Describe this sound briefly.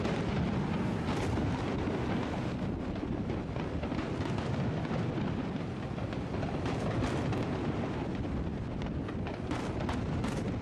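Aerial firework shells bursting in quick succession: an unbroken run of booms with many sharp reports and crackle over it.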